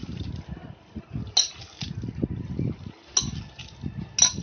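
A hand squishing and mashing a wet mix of grated vegetables and flour in a steel bowl, with four sharp metallic clinks against the bowl spread through it.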